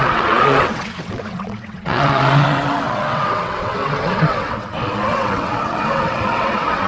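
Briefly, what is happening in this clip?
Electric RC speedboat's brushless motor driving a 3D-printed water jet, whining and rising and falling in pitch with the throttle over the rush of water spray.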